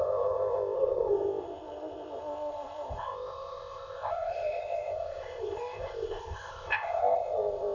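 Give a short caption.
Shih tzu howling: several long drawn-out howls, each sliding slowly down in pitch.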